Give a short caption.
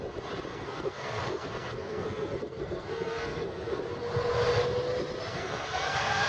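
Airliner jet engines running without a break: a Boeing 767 taking off.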